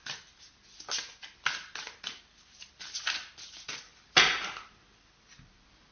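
A deck of tarot cards being shuffled by hand: a run of quick, rustling card strokes, several a second, with one longer, louder swish about four seconds in.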